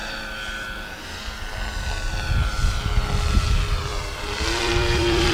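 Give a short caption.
Twin electric motors and propellers of a scale RC Aero MB-200 model whining in flight, the pitch gliding as it banks.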